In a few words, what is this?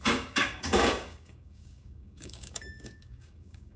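wooden spoon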